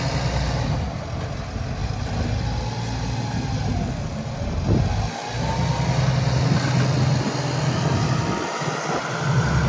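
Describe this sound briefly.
Farm tractor engine running as it pulls a slurry tanker across the field, growing louder as it comes closer.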